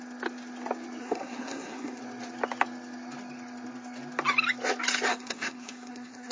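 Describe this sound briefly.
A utensil tapping and scraping on a plate as ripe bananas are mashed, in irregular clusters of short clicks. A steady low hum runs underneath.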